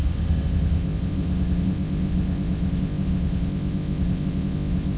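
Steady electrical mains hum with a stack of even overtones and faint hiss, with nothing else sounding: the bare hum of the recording chain while no programme sound plays.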